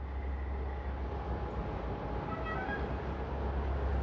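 Steady low hum under background room noise, with a faint, brief run of high notes a little before three seconds in.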